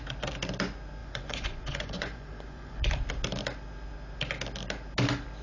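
Typing on a computer keyboard: quick clicking keystrokes in four short bursts with pauses between them, as a terminal command is entered.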